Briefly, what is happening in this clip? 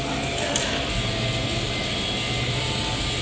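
Climbing gym hall ambience: a steady hum of ventilation with faint distant voices and a few light clicks.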